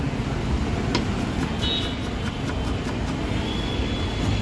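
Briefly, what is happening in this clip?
Street traffic with horns tooting several times.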